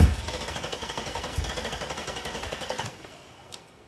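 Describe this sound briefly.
The Mercedes CLK55 AMG's V8 cranking on the starter with a rapid, even chatter, on its first start after being rebuilt.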